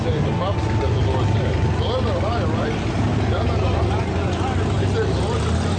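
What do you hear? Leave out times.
Voices talking at once.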